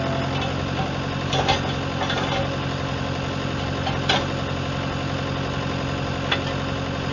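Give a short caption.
CAT compact track loader's diesel engine idling steadily, with a handful of sharp metal clanks as the cement mixer bowl is fitted to the loader's auger drive.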